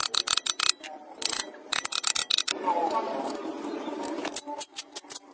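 Rapid runs of light clicks and rubbing from metal engine parts being handled and pressed into place: a seal housing worked over a crankshaft end.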